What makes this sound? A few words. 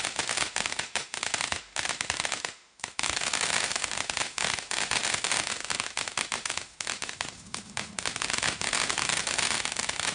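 fireworks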